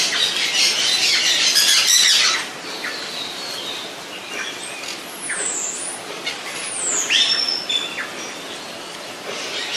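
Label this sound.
parrot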